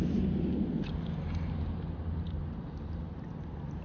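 A low, steady rumble with a constant hum, a little louder in the first second.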